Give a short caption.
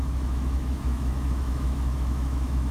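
Inside a moving Scania N230UB OmniCity single-deck bus: its five-cylinder diesel engine runs with a steady low drone under road and tyre noise.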